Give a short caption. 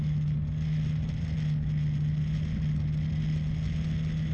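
ATV engine running steadily while riding over sand, with wind rushing over the microphone.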